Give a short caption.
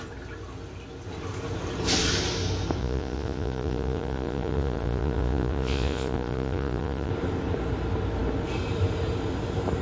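Restroom fixtures in an M7 commuter railcar over the car's steady running noise.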